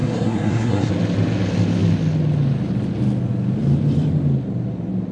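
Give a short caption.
Several outboard engines on a center-console boat running over waves, their pitch rising and falling repeatedly as the throttle and load change.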